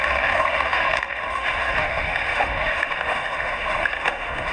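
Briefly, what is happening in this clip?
Downhill mountain bike rolling fast down a rough dirt trail: a steady rush of wind on the camera microphone over the rumble of the tyres, with scattered clicks and knocks from the bike on the rough ground.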